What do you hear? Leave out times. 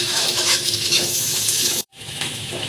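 Sliced onions, ginger and garlic sizzling in mustard oil in a kadai, with a spatula scraping and clicking against the pan as they are stirred.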